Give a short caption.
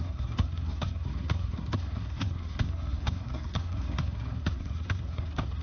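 The small gasoline engine of a Maytag washing machine being started, a two-stroke Maytag engine. A few irregular knocks come first.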